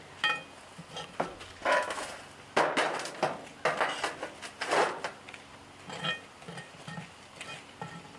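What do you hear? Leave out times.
Metal tongs clinking and scraping as lit charcoal briquettes are set one by one onto a cast-iron Dutch oven lid, in an irregular series of clinks, knocks and scrapes. The metal charcoal chimney is knocked and set down among them.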